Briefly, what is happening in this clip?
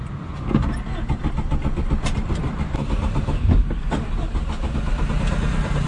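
Suzuki Khyber/Cultus G10 three-cylinder petrol engine running under way, heard from inside the cabin.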